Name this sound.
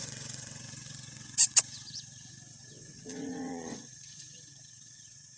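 cow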